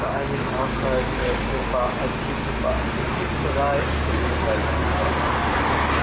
Berlin: Vermessungspunkt Friedelstraße / Maybachufer - Klangvermessung Kreuzkölln ::: 07.07.2012 ::: 01:04